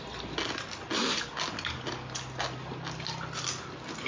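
Close-up eating sounds: wet chewing and lip smacking as two people eat rice and pork curry by hand, with scattered small clicks and one louder burst about a second in. A faint steady hum joins about halfway through.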